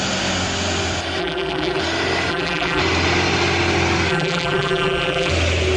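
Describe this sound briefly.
Diesel engine of a Mitsubishi Fuso light truck running at a steady note as the truck drives slowly past close by, growing louder.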